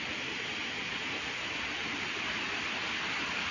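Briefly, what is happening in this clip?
Steady splashing and rushing of a tiered cascade fountain, water jetting from its sculptures and spilling over broad stone steps.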